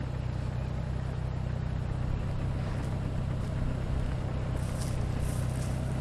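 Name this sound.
vehicle engine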